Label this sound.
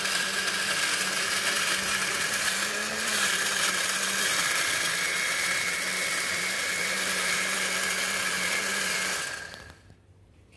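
blender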